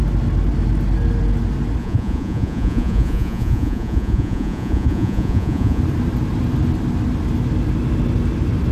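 Steady low rumble of a road vehicle on the move, engine and tyre noise heard from inside the cabin.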